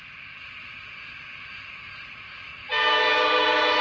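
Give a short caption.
Pacific National NR class diesel-electric locomotives approaching with a freight train.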